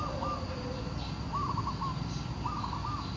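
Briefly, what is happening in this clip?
Birds calling over a steady low rumble.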